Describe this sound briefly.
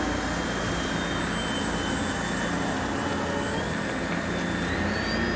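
Brushless electric motor and propeller of a small RC Piper Cub model plane whining steadily in flight.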